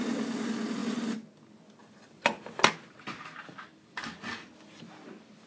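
Lego toy train's electric motor running and its wheels rattling along plastic track, stopping suddenly a little under one and a half seconds in. After that, a few light sharp clicks, two close together near the middle.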